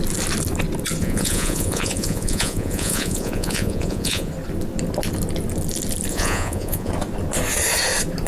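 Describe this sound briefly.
Close-miked wet chewing and lip-smacking of a person eating rice mixed with mashed eggplant (brinjal bhorta) by hand, with a rapid stream of small clicks and squelches.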